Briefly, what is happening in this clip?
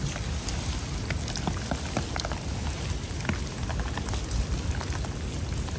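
Steady rain falling, with scattered close drops tapping at irregular intervals.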